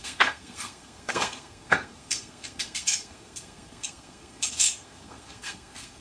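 Scattered light metallic clinks and taps, a dozen or so at uneven intervals, one of them ringing briefly, from the just-removed idler pulley bracket and its bolts being handled.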